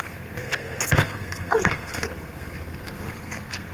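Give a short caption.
A basketball striking the concrete court and hoop.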